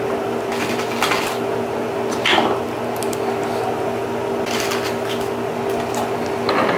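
Handling noises at a workbench as a metal swivel caster and its screws are set in place: light clicks and rustles, with one sharp knock about two seconds in, over a steady low background hum.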